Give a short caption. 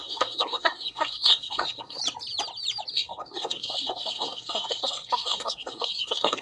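A flock of young chicks peeping constantly in rapid, high-pitched calls.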